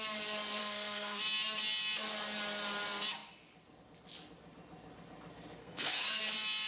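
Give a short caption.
Small handheld power sander running with a steady high whine as it sands the carved handle of a wooden cup. It stops and starts several times, each restart a quick rising whine.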